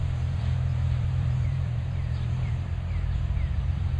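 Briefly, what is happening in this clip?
A heavy engine running steadily as a constant low hum, with no change in speed.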